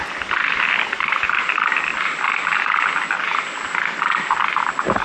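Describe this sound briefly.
Several frogs calling at once, overlapping runs of rapid pulsing croaks.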